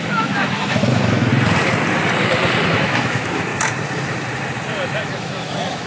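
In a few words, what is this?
motorcycle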